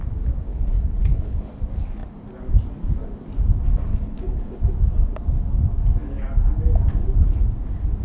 Wannsee, Deutschland - Sbahn-Stop
on track, waiting